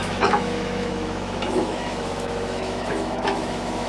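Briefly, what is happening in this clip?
Kubota mini excavator's diesel engine idling.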